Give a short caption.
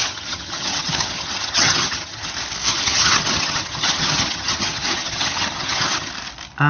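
Wrapping paper crinkling and tearing as a gift is unwrapped by hand, in irregular rustling bursts.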